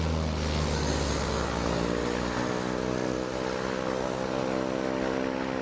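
Air Tractor AT-502's turboprop engine and propeller running loud and steady with a hissing whine as the plane rolls along the runway. The pitch of the drone rises slightly from about halfway through.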